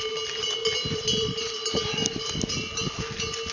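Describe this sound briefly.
Bells on a passing train of pack yaks, clanking and ringing continuously with a steady bell tone, over low thumps.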